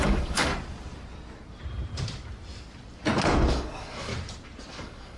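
A door being handled: two sharp clicks a second or so in, then a louder thud of the door shutting a little past the middle.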